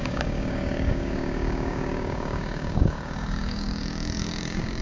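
Aircraft flying overhead, a steady droning hum. Wind buffets the microphone twice, once at the start and once about three seconds in.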